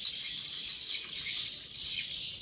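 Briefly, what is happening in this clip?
Swiftlet calls: a dense, unbroken twittering of many rapid high chirps.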